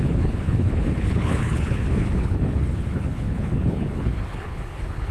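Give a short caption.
Motorcycle on the move.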